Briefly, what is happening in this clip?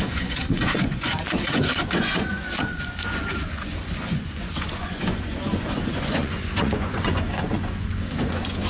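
Steel rebar clinking and knocking in short irregular bursts as the bars and stirrups are handled and tied in the stair formwork, over a steady low hum.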